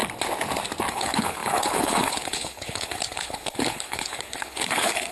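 A paintball player running through dry forest undergrowth: footsteps crunching on leaves and twigs, with sharp irregular cracks scattered throughout.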